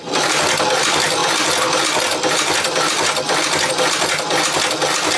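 Hand-cranked Chinese shoe patcher (cobbler's) sewing machine stitching through two layers of leather, with a rapid, rhythmic clatter of the needle bar and mechanism starting a moment in as the handwheel is turned.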